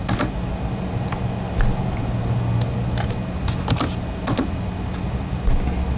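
A few scattered keystrokes on a computer keyboard, entering numbers into fields: about six separate clicks a second or so apart.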